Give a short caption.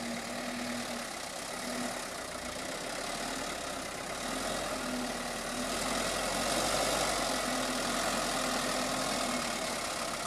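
Engine of a Hino light truck loaded with cassava, running steadily at low speed as the truck crawls through mud and ruts.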